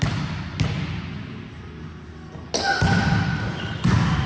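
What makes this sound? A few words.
volleyball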